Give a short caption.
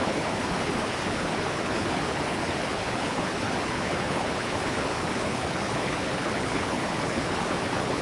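Waterfall rushing steadily: an even, unbroken wash of falling water.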